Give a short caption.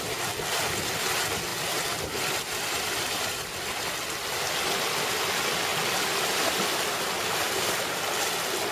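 Steady rush of water in a downpour, with cars driving through floodwater on a flooded street and throwing up spray.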